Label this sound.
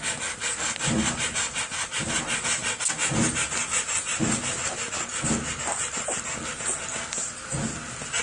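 dog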